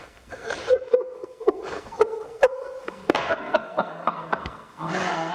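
A man laughing in uneven bursts, with several sharp clicks among the laughter.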